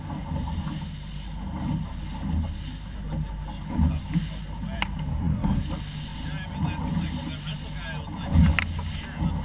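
Motorboat running across a choppy bay: a steady low motor drone under wind buffeting the microphone, with the hull thumping on the chop now and then, loudest near the start and about eight and a half seconds in. A single sharp click about halfway through.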